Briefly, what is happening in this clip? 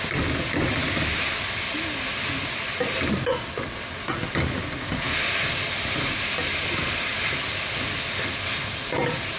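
Shredded cabbage, carrot, peas and corn sizzling in an aluminium pan as a wooden spatula stirs and scrapes them, with scattered knocks of the spatula against the pan. The steady hiss is the vegetables softening while their water cooks off.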